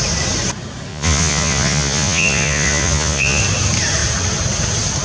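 Forest ambience: a steady high-pitched drone over background noise, with a few faint short chirps around the middle. The sound drops out briefly about half a second in.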